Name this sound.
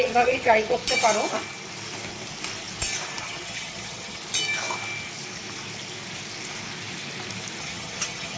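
frying food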